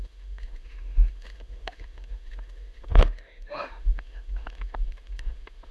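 Low rumble with several sharp knocks and clatter, the loudest about three seconds in; faint distant voices call out just after it.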